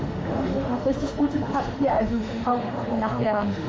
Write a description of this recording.
Das menschliche Ohr besitzt ca. 30.000 afferente Nervenfasern, die die Verarbeitung der eintreffenden Schallwellen zum Gehirn weiterleiten. Aber es besitzt auch ca. 500 efferente Nervenfasern, die das Gehör willentlich steuern können - das ist selektive Aufmerksamkeit. In der überfüllten Mensa bleibt so noch Konzentration für ein Gespräch mit der besten Freundin. Mein Dictaphon kann das natürlich nicht.